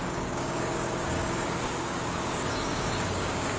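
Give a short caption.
Outrigger motorboat (bangka) engine running steadily under way, over a steady rush of wind and water.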